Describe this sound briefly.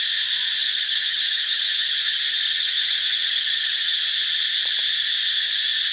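Loud, steady, high-pitched insect chorus of a tropical forest, with a few faint clicks underneath.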